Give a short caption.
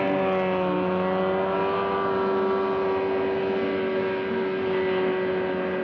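Engine of a six-wheeled amphibious ATV running hard at high revs as it drives through mud.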